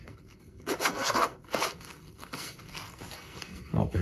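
Zipper on a sturdy zippered carrying case being pulled open. One longer rasping zip comes about a second in, then a couple of shorter pulls.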